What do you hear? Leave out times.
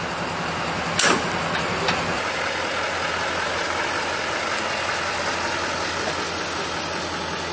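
GMC Sierra dually pickup truck engine running steadily while towing an empty aluminum car trailer.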